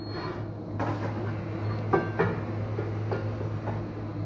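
A few scattered knocks and clatters as a new tyre on its wheel is handled on a tyre-shop bench, over a steady low workshop hum.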